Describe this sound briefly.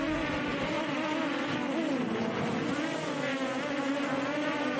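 Quadcopter drone's motors and propellers whining steadily, heard close up from a camera mounted on the drone.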